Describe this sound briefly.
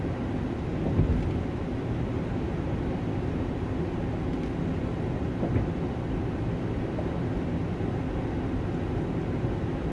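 Steady low rumble of road and engine noise inside a car cruising on a freeway, with a few brief low thumps.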